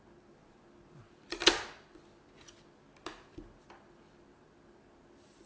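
Clear plastic plotting rulers handled on a paper nautical chart: one sharp clack a little under one and a half seconds in, then a few lighter taps and knocks as the set square and straight ruler are moved and laid down.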